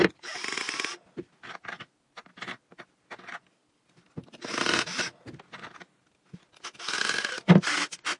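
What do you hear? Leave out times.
Wooden workpieces being handled and slid on a workbench: scattered light knocks and three short scraping slides.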